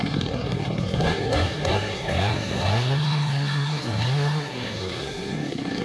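Maestro mini gasoline chainsaw cutting into a teak trunk at full throttle. The engine note dips and recovers several times as the chain bogs in the wood, then climbs back and falls away sharply near the end.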